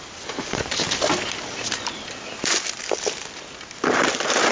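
Footsteps crunching through dry leaf litter and brushing past undergrowth, with scattered small snaps and crackles; louder rustling bursts come about two and a half and four seconds in.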